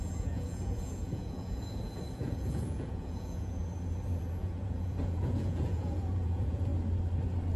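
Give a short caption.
Nankai 1000 series electric train running over curved track and pointwork, heard from just behind the front cab: a steady low rumble.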